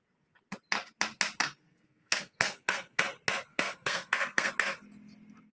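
Claw hammer nailing a timber brace into a wooden table frame: two runs of quick blows, about six in the first and about fifteen in the second, at roughly six strikes a second with a short pause between.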